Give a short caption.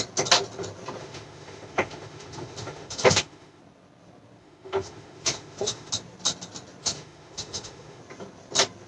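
A whiteboard being wiped clean of marker, with quick rubbing and squeaking strokes across the board.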